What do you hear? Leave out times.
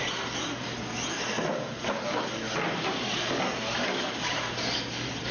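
Radio-controlled monster trucks running flat out across a concrete floor, with repeated knocks as they hit and land off plywood ramps.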